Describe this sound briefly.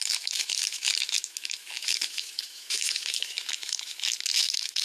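Thin LDPE plastic blind bag crinkling as fingers work it and it is cut and pulled open: a dense, crisp rustle broken by many small clicks.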